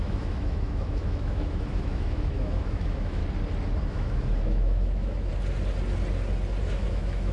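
Vaporetto (Venetian water bus) diesel engine running steadily, with water rushing along the hull and wind on the microphone. The deep rumble swells briefly about four and a half seconds in.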